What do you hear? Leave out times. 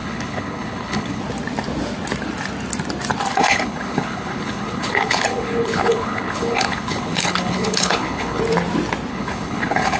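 Nine-month-old Rottweiler gnawing a raw pork bone.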